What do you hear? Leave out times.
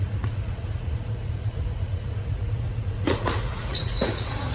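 Tennis ball struck with racquets and bouncing on an indoor hard court: sharp echoing pops in two short spells of rally, with a few brief high squeaks of shoes on the court. A steady low hum fills the air-supported dome underneath.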